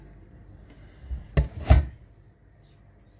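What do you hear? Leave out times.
A metal cooking pot knocking against a stainless steel colander as boiled plums are tipped out to drain.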